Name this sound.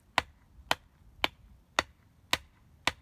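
axe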